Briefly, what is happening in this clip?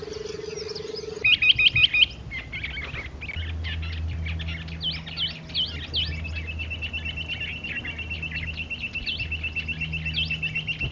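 Quail calling across several separate recordings: first rapid high trills and a long trill.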